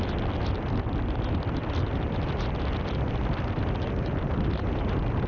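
Strong wind buffeting the microphone in a loud, steady rush with no breaks.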